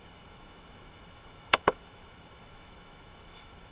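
A computer mouse button clicked twice in quick succession, two sharp short clicks less than a fifth of a second apart, over a faint steady room hiss.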